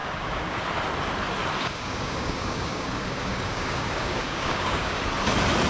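Sea surf washing against a rocky shore, mixed with wind noise on the microphone, as a steady rushing hiss that swells suddenly near the end.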